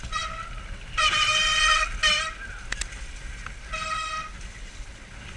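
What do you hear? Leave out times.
Mountain bike descending a dirt forest trail, heard from a helmet camera: steady wind buffeting and tyre rumble, with knocks and rattles over bumps.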